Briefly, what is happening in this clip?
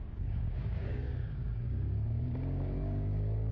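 BMW F800GS parallel-twin engine running under way on a gravel road, mixed with wind and road noise.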